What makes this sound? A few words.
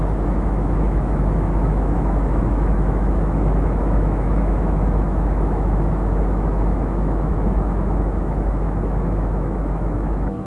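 background noise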